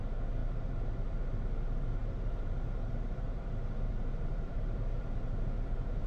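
Steady low rumble with a hiss over it, even throughout, with no distinct events.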